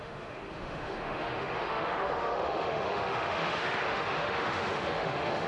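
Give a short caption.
A-4 Skyhawk jet going by.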